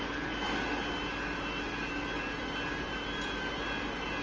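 X'Trapolis electric suburban train approaching the platform: a steady running noise with several steady high whining tones over it.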